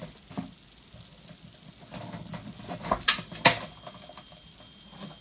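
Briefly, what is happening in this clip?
Close handling noise of an angled GK cable connector: fingers rubbing and scraping its plastic sleeve and metal shell as the parts are pushed together and turned, with scattered small clicks and a few sharper ones.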